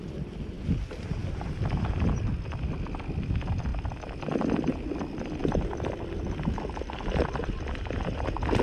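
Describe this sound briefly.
Gravel bike ridden fast over a rough dirt trail, heard from the bike.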